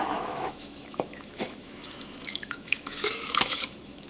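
Soaked dried guajillo and pasilla chiles lifted out of their soaking water with metal tongs: liquid dripping and splashing, with wet squishes and a few light clicks.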